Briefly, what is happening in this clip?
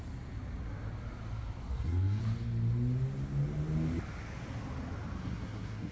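Road traffic and car engine noise.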